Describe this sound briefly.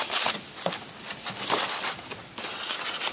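Paper rustling and crinkling with small clicks as a printed card booklet is lifted out of a box and opened.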